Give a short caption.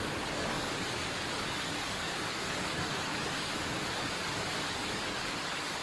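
Steady rushing of water from a water mill's race, an even noise with no pauses or distinct events.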